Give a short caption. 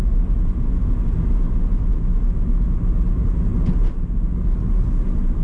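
Steady low rumble of road and engine noise heard from inside a moving car.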